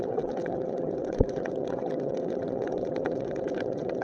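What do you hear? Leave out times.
Underwater sound on a rocky coral reef: a steady hum with a constant mid-pitched tone, under a dense, irregular crackle of sharp clicks.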